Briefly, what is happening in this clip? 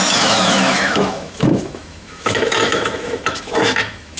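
Metal-cutting band saw running.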